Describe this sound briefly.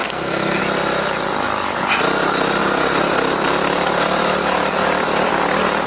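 Dirt bike engine running under way on a dirt trail, its note rising and falling with the throttle and gear changes, with wind noise.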